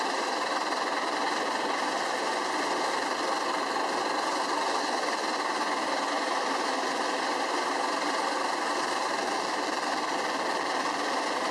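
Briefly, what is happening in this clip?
Small steam-shovel swing engine on a Pence Bull Pup steam engine running steadily, its crankshaft turning a belt pulley.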